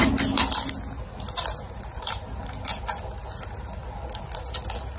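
Plastic wrapping on banknote bundles crinkling as they are handled, in short irregular crackles and clicks, with a louder burst near the end.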